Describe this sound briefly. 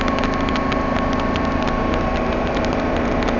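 R62 subway train standing at the platform with its doors closed, its equipment giving a steady hum with a few constant tones.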